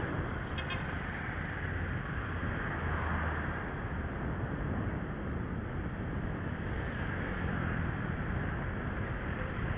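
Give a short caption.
Wind rushing over the microphone of a camera moving along a street, with road noise and passing traffic.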